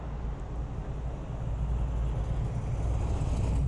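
Steady low rumble of a vehicle moving along a road, growing gradually louder toward the end.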